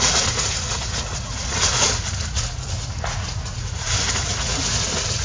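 Dry fallen leaves rustling and crunching as macaques walk and shuffle over them, in three short spells.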